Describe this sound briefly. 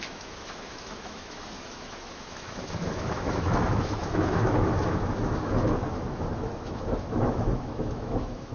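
Steady rain falling.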